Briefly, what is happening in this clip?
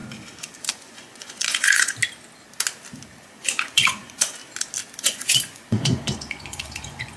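Kitchen baking sounds.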